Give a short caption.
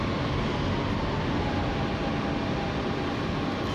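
Kawasaki R160B subway car with Siemens propulsion, heard from inside as the train slows and comes to a stop, with a falling whine from the traction motors.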